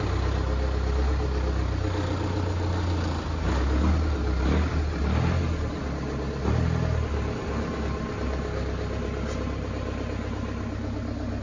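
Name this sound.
truck engine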